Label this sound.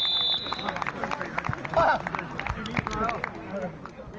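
referee whistle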